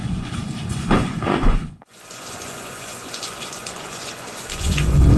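A few sharp knocks and clicks, then the sound cuts out to a faint hiss; about four seconds in, a low droning film score swells up.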